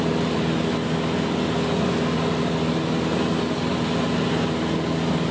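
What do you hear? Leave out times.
A Cessna's piston engine and propeller droning steadily, heard from inside the cabin, with an even pitch that never changes.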